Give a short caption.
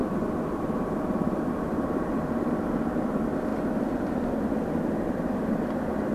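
Jet engines of a Boeing 777-300ER (GE90s) running steadily: a dense, even rumble with a faint steady whine on top.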